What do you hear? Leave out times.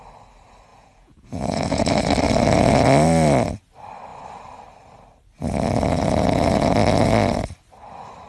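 A sleeping cat snoring.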